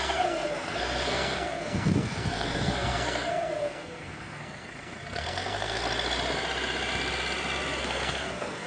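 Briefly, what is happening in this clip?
Diesel engines of heavy construction machinery running steadily.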